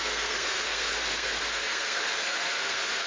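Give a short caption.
Lionel model train running on shelf-mounted track: a steady rushing noise of wheels and motor.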